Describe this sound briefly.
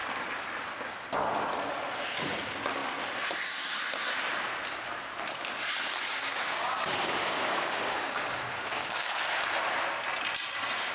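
Ice hockey skates scraping and carving on rink ice, with a steady hiss and many irregular sharp clacks of the stick blade on the puck.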